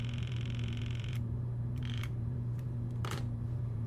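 Motorised pipette controller whirring steadily as it dispenses culture from a serological pipette into a plastic cuvette; it stops about one and a half seconds in. A few light plastic clicks follow as the cuvette is handled.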